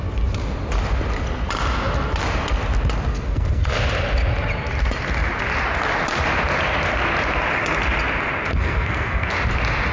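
Badminton play in a large sports hall: sharp racket strikes on shuttlecocks and thudding footfalls on the court floor, echoing. A steady hiss comes up about three and a half seconds in.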